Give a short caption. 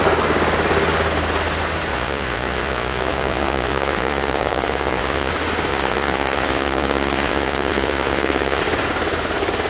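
UH-60J rescue helicopter running steadily: rotor noise over the whine of its turboshaft engines.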